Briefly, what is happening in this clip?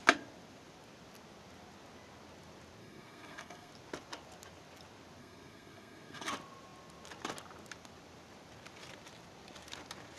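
A few scattered sharp clicks and knocks over a faint steady hiss.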